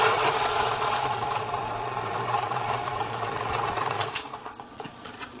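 Fellow Ode coffee grinder with 64 mm steel flat burrs grinding a dose of coffee beans with its lid on: a steady motor hum under the gritty crunch of beans going through the burrs. The grinding stops about four seconds in.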